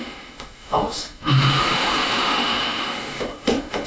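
A man breathing heavily after holding his breath in a yoga breathing exercise: a sharp breath drawn in about a second in, then a long, steady breath out that fades near the end.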